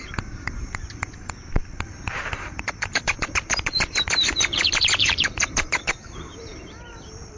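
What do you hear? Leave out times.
Caged lined seedeater (bigodinho) singing repeated phrases of fast, dry clicking trills mixed with high whistled notes.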